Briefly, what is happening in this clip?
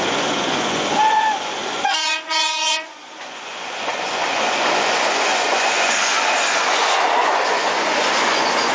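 Two trains passing on a rail bridge.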